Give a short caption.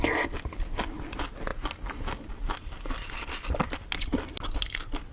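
Close-miked eating of yogurt topped with black sesame seeds: quick wet mouth clicks and smacks as it is chewed.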